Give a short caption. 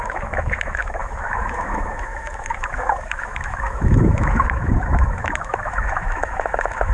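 Muffled underwater sound picked up by a camera below the surface over a coral reef.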